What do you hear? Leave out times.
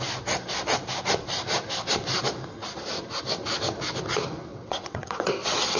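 Long knife sawing back and forth through layered foam, cutting a tapered wedge off a saddle knee roll.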